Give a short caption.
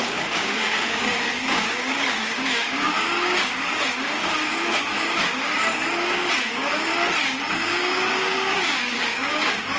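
Optimum 9400 blender crushing ice.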